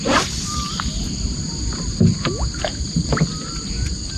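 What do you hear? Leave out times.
Steady high-pitched drone of insects.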